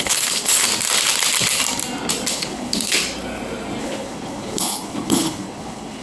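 Plastic sachet crinkling and crackling as it is handled and opened: a dense run of rapid clicks for about three and a half seconds, then two sharper clicks near the end.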